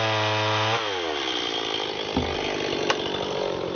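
Two-stroke gas chainsaw idling steadily, then shut off about a second in, its engine note falling away to a stop.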